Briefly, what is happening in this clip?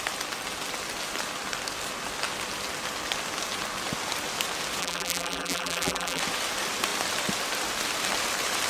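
Steady light rain, with many small drops ticking.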